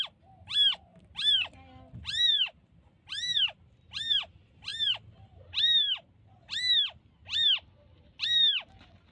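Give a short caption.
Newborn kitten meowing over and over.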